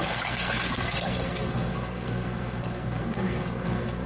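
Blended peanut sauce for Madura satay sizzling and bubbling in a wok as it is fried again, with a few short scrapes of the spatula against the metal. A steady low hum runs underneath.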